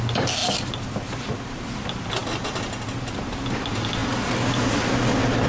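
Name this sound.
ratchet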